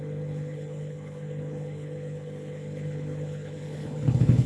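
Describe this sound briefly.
Candy front-loading washing machine's motor running with a steady hum as the drum turns a wet, unbalanced load, trying to settle it for the spin.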